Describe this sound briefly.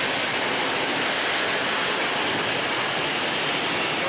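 A freight train of open-top coal wagons rolling past on the rails: a steady rush of wheel and rail noise.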